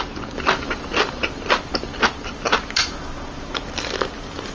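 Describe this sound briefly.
Close-miked crunching and chewing of a breadcrumb-fried Korean corn dog.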